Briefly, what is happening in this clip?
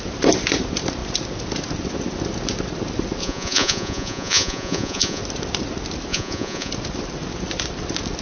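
Crackling fire: irregular sharp pops and snaps over a low steady hiss, a few of them much louder than the rest.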